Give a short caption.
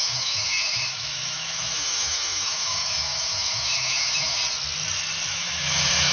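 Handheld power tool abrading metal, running steadily with about five short breaks where the tool eases off.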